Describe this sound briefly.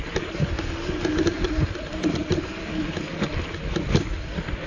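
Wind buffeting the microphone while riding over a grassy track.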